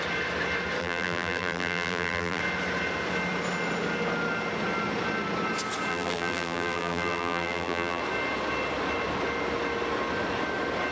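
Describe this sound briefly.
Amtrak passenger train rolling slowly past, its cars running by with a steady rumble and several steady high ringing tones above it.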